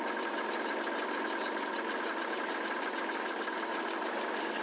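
Pritchard S5000 steam engine prototype running steadily under steam, a fast, even knocking beat with a steady whine over it, as it drives a generator through a belt and pulley.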